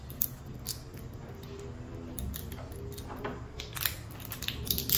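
Hands twisting the metal screw cap of a small glass cachaça bottle, giving scattered sharp clicks and scrapes, more of them near the end.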